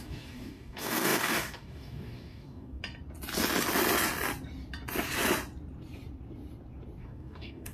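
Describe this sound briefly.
A person slurping long kalguksu noodles from a hot bowl.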